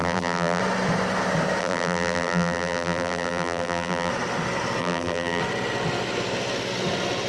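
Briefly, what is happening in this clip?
A vehicle engine running steadily at low speed, with a constant low hum.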